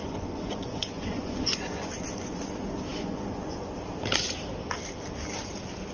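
Pokémon trading cards being handled, giving a few faint short swishes and ticks as the cards slide against each other, with a cluster of them a little past halfway.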